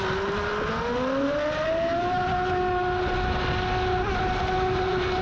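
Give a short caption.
Brushless electric motor of a scale Evinrude XP 300 V8 RC outboard whining.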